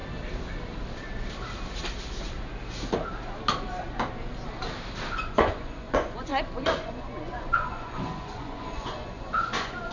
臺中公有東光市場, Beitun Dist., Taichung City - walking through the market
Walking through the market, Buddhist monk
22 March 2017, ~10:00